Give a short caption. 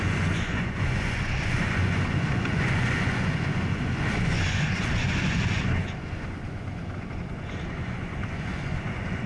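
Wind rushing over a camera microphone as a parachutist descends under an open canopy, gusting louder and softer.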